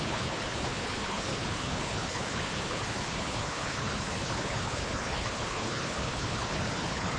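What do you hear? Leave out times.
Waterfall: water falling and rushing steadily, an even, unbroken noise from deep to high pitches.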